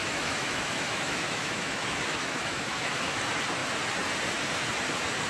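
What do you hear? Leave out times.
Heavy hail mixed with rain pelting down on grass, leaves and the ground, a dense, steady rush of countless stones with no single hit standing out.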